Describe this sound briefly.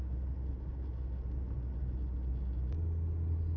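Steady low rumble inside a car cabin as a strong dust storm buffets the car, with its depth shifting a few times.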